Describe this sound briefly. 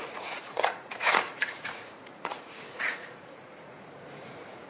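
Rustling and crackling handling noise as a black USB charging cable is lifted out of its cardboard box.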